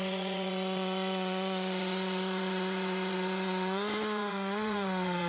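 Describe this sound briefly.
Two-stroke chainsaw making a felling cut at the base of a large standing tree. It runs at full throttle in the wood, with the pitch sagging briefly several times under load.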